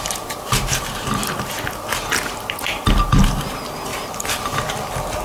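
A few light clicks and soft knocks from handling the folded steak wrap and its plate or cutlery, the loudest a pair of dull thumps about three seconds in.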